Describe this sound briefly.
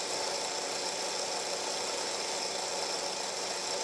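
Steady mechanical whirr and hum of a film projector running, holding the same pitch throughout with a high hiss on top; it stays unchanged across the cuts between shots, so it is the projector heard in the old home movie's transfer, not the boats on screen.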